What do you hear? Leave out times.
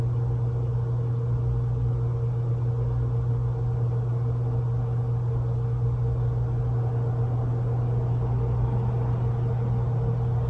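A steady low hum with a fainter, higher steady tone above it, unchanging in level, like a fan or other small machine running in the room.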